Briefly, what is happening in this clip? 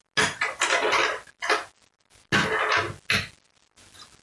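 Plastic K'nex pieces clattering as they are picked from a loose pile, and clacking as they are set down one at a time on a wooden tabletop. It comes in short irregular rattles and clicks.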